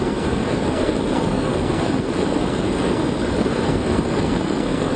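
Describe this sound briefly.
Steady rushing wind noise on a camera riding in a foam cooler under a high-altitude weather balloon, an even, unbroken hiss and rumble with no engine or tone in it.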